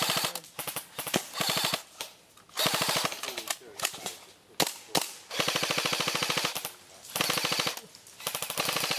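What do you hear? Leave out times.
Airsoft rifles firing full-auto.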